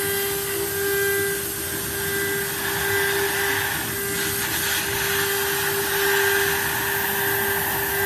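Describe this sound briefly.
CNC router's water-cooled spindle running at high speed while carving a board: a steady high whine over the hiss of the cutter, swelling and easing gently as the tool moves.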